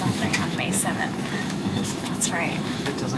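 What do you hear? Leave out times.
Indistinct, low voices with scattered fragments of speech too unclear to make out, over a steady low rumble.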